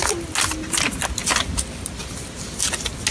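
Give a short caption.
Irregular crinkly rustles and sharp little clicks as a kitten swats, grabs and bites a feather wand toy.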